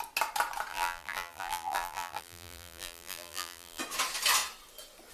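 Rapid clinks of metal utensils against steel kitchenware for the first couple of seconds. About four seconds in comes a short scrape as a wooden spatula stirs potato fries in a frying pan.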